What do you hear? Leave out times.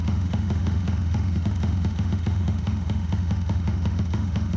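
Drag-race motorcycle's single-cylinder engine idling steadily through its open racing exhaust while the carburettor's air screw is being set.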